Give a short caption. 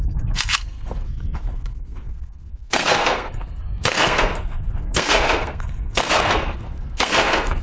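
Hi-Point .45 ACP pistol fired in slow, steady succession.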